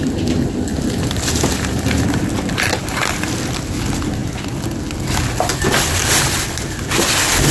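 Thin plastic grocery bags rustling and crinkling as they are handled and groceries are pulled out of them. Several sharp crackles come through the middle, and there is a louder rustle near the end.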